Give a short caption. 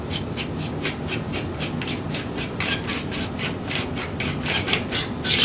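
Metal parts of a Ruger Mark IV integral suppressor being taken apart by hand as the tube is worked off the barrel and the baffle core removed.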